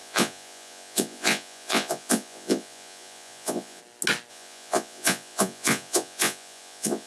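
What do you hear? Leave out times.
Small magnetic balls clicking sharply and irregularly as strips of them are snapped into place on a magnet-ball structure.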